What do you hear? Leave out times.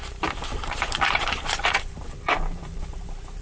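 A deck of tarot cards, a little bowl-shaped, being shuffled by hand.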